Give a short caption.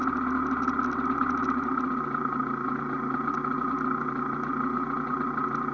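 Aprilia AF1 motorcycle's two-stroke engine idling steadily at a standstill.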